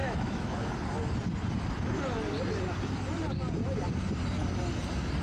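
A large flock of birds gives scattered squealing calls that glide up and down in pitch, over a steady hum of traffic.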